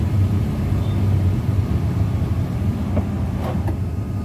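Steady low hum inside the cabin of a Wuling Almaz Hybrid on the move, while its power sunroof closes on a voice command.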